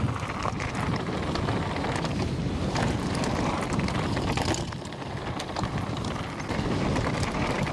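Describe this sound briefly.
Downhill mountain bike ridden fast down a rough trail: tyres rolling over rock and dirt under constant wind buffeting on the camera's microphone, with frequent sharp clattering knocks from the bike over bumps.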